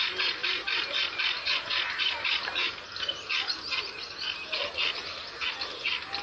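Myna nestlings giving rapid, high-pitched begging chirps, about four a second, easing off in the middle and picking up again near the end.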